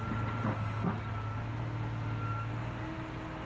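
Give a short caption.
John Deere 892D LC log processor with a Waratah head working: diesel engine running steadily under a hydraulic whine that steps up and down in pitch as the boom and head move.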